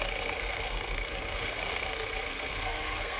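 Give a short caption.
Yamaha Ténéré motorcycle engine running at a steady cruising speed, with wind rushing over a helmet-mounted camera.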